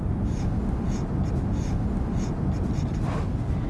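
Graphite lead of a metal lead holder scratching on drawing paper in short, faint strokes about twice a second, as shading lines are hatched.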